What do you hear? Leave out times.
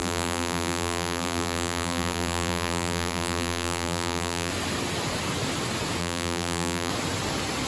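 Rushing water of a mountain creek, a steady, even rush of noise without let-up.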